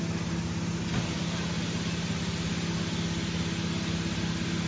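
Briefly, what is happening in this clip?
Pulp tableware production line machinery running with a steady mechanical hum made of several low tones.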